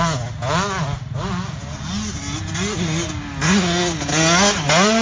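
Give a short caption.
Motocross dirt bike engine revving up and dropping back again and again as it is ridden hard.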